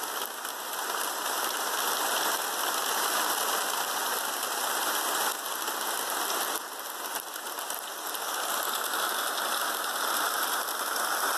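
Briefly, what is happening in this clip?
Heavy hail shower: a dense, steady hiss of hailstones striking the paving, road and grass.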